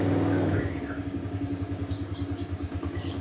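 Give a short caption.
Old Honda Vario scooter's single-cylinder engine started on the electric starter: a first burst that dies away.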